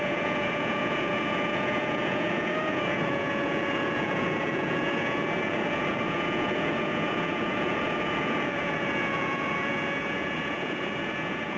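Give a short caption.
A heavy vehicle's engine running steadily with a loud drone and a whining tone.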